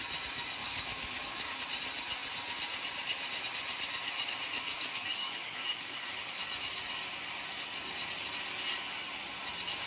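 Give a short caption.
Homemade band sawmill blade cutting lengthwise through an old coconut log, a steady sawing noise.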